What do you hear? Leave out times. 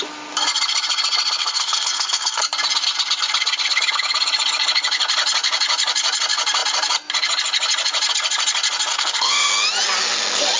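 Angle grinder running steadily while a steel awl blank is ground against its wheel, a constant motor whine under a harsh rasping of metal.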